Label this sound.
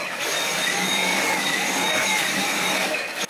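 vacuum cleaner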